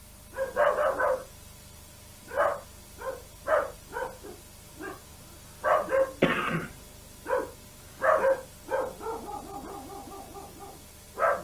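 A dog barking in short yaps, over a dozen spread irregularly, with a longer run of quick whimpering yelps about nine seconds in.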